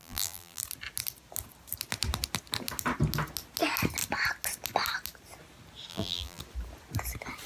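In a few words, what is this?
fingernail tapping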